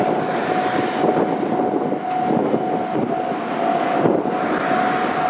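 Wind buffeting the microphone over a steady rushing noise, with a single steady high-pitched tone running underneath.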